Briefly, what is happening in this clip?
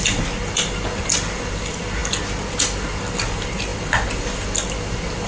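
Fingers mixing and scraping rice across a metal plate while eating by hand: faint, irregular clicks and scrapes of skin and rings on metal, with some chewing.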